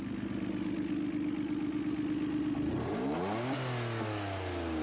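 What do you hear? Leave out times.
1989 Nissan Skyline GT-R's RB26DETT twin-turbo straight-six idling.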